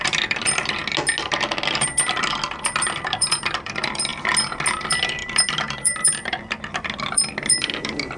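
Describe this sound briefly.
Several marbles clattering down the wooden zigzag ramps of a homemade marble machine in a fast stream of clicks, while a metal chime tube rings one high note again and again.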